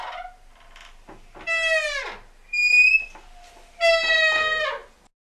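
Wooden door's hinges creaking and squeaking as it is swung: a short scratchy creak, then several long pitched squeaks, some sliding down in pitch, before it stops suddenly near the end.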